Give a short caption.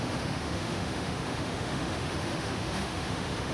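Strong wind blowing: a loud, steady rushing noise.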